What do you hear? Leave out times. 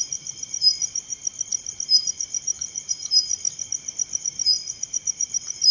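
Insects trilling steadily in a high, fast-pulsing note.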